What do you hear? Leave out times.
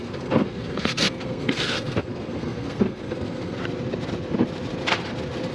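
A hard drive being taken apart by hand on a wooden workbench: scattered sharp clicks, taps and short scrapes of the metal lid and small screws, over a steady hum.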